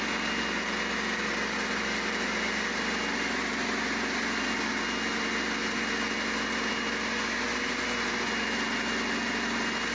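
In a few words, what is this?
food processor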